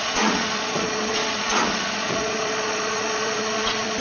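Several high-speed electric spindles of an Accu-Systems VX multi-spindle CNC boring and routing machine running with a steady whine as they drill into a wooden panel, with a few short, sharp cutting sounds as bits plunge. The hum shifts in pitch about four seconds in.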